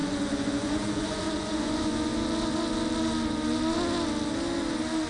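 Brushless motors and propellers of a TenTech Thug 250 racing quadcopter buzzing steadily in flight, the pitch wavering slightly as the throttle changes.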